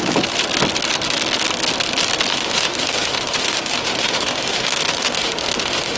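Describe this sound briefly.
Steady rain pattering on a moving car's windshield, heard from inside the cabin: a dense, even hiss of many small drop ticks.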